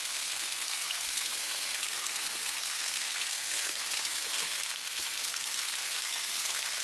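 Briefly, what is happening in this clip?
Small forest waterfall, its thin stream splashing down over rocks in a steady hiss.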